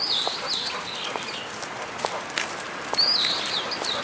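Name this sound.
bird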